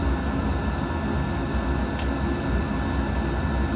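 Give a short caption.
Air purifier's fan running steadily, an even rushing hum with a faint high steady whine over it.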